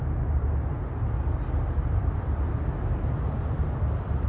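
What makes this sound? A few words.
ambient noise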